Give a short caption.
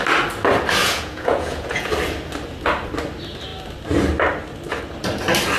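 Stiff clear plastic packaging box being handled and opened, its seal pulled off.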